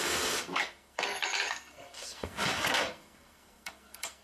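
Wooden countertop being worked loose and lifted off its plywood cabinet: a scraping rub at the start, then a few sharp wooden knocks and clicks, another rub midway, and light knocks near the end.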